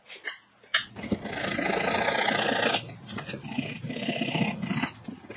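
A few light knocks, then a thin flush-cut hand saw cutting wooden spline ends flush at the corner of a wooden box in about three long sawing strokes.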